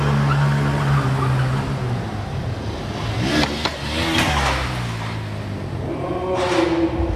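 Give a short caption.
Bajaj Pulsar stunt motorcycle's engine revving up and down.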